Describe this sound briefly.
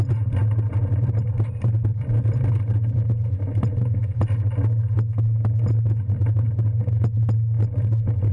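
Bicycle being wheeled along a walkway, heard through its handlebar-mounted camera.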